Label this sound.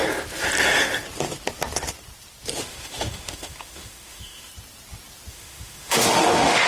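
rifle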